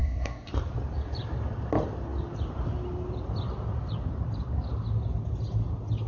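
A sharp knock about one and a half seconds in, after a few lighter clicks, over a steady low rumble, with faint short bird chirps outside repeating throughout.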